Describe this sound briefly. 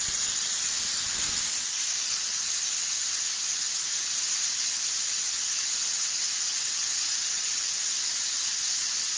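Compressed air hissing steadily out of a 50-litre air compressor tank as its pressure falls.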